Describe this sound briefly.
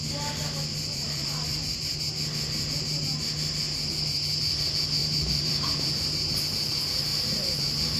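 Cicadas singing: a continuous, steady high-pitched buzzing chorus.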